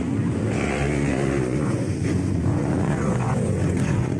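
Motocross dirt bike engines revving, their pitch rising and falling as the riders work the throttle through the mud. The sound cuts off abruptly near the end.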